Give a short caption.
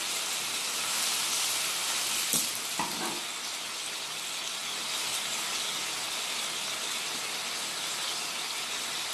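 Ribeye steak and zucchini searing on a hot flat-top griddle: a steady sizzle throughout. A few light clicks of metal tongs come as the zucchini is turned to sear it on all sides.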